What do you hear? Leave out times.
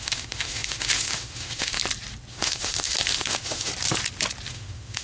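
A giraffe browsing in thorny branches: irregular crackling, snapping and tearing of twigs and leaves, with a few sharper snaps.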